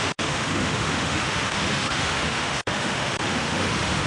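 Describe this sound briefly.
Steady rush of sea surf breaking on shoreline rocks.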